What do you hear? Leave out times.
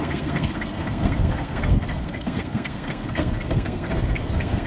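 Narrow-gauge peat train of loaded open wagons running along the track with a rapid clatter of wheels and couplings, a few heavier thumps among it, and a small diesel locomotive's engine running.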